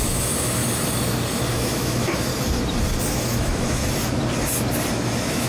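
Tailor's gravity-feed steam iron pressing suit trousers: a steady hiss over a low hum, with a few short sharper hisses between about three and a half and four and a half seconds in.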